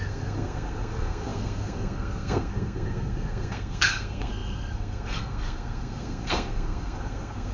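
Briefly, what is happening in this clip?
Bakery work noise: irregular knocks and clicks from hand tools at the dough counter and the clay oven, over a steady low hum.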